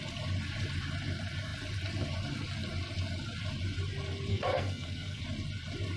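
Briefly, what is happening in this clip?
Pork and tomato curry simmering in a non-stick pan, a steady bubbling sizzle.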